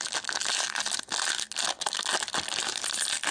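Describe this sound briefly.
A trading-card foil pack being torn open and its crinkly wrapper worked as the cards are pulled out.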